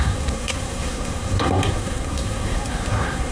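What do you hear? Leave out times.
Spatula stirring dry red chillies and seeds frying in hot oil in a nonstick kadai: light sizzling with about five scraping strokes against the pan.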